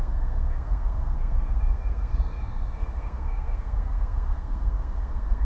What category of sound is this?
Soundscapes > Nature